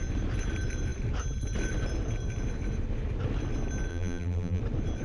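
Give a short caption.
Mountain bike rolling over dirt singletrack: a steady rumble and rattle from the tyres and bike, with wind on the camera microphone. A high-pitched buzz comes and goes through the first two-thirds.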